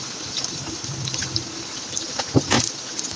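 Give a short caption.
Besan-battered eggplant slices deep-frying in hot ghee.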